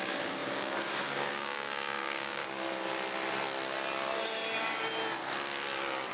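Several racing go-kart engines running together at speed, their overlapping notes rising and falling in pitch as the karts circle the track.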